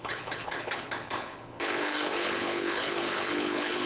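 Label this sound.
impact driver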